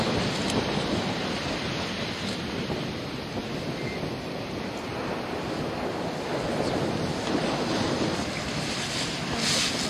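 Steady wash of ocean surf on a beach, with wind buffeting the microphone. There is one short click just before the end.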